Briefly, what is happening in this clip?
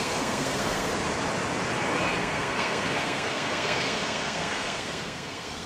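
Storm wind and heavy breaking seas.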